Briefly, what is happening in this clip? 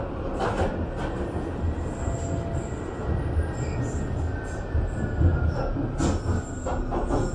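London Underground Northern Line train (1995 Tube Stock) running through a tunnel, heard from inside the carriage.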